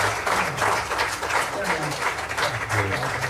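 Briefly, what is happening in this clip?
Audience applauding, with voices calling out among the clapping.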